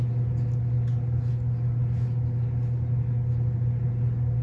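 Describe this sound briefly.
A steady low hum with a fainter steady tone above it throughout.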